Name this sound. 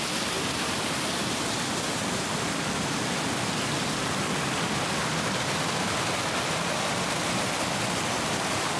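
stream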